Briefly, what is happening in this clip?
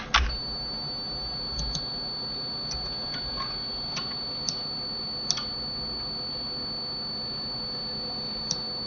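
Computer keyboard and mouse clicks.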